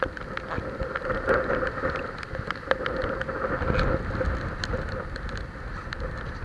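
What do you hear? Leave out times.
Typhoon rain falling steadily.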